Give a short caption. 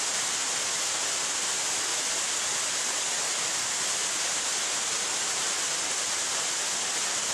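Waterfall rushing steadily, a loud, unchanging hiss of falling water.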